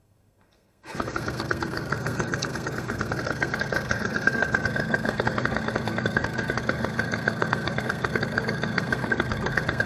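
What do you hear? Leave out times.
A couple of faint clicks.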